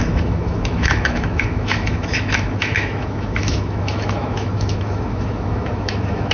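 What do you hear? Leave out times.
Light, scattered clicks and taps of small plastic and metal parts being handled: the plastic housing of a Braun Series 5 shaver being closed up, and screwdriver bits being picked up and swapped.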